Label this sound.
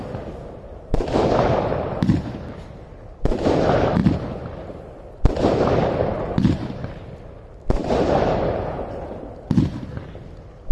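firework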